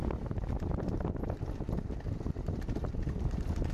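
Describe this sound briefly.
Adventure motorcycle riding a rough dirt and gravel road: wind buffeting the microphone over the steady running of the engine and tyres, with frequent small knocks and rattles from the bumps.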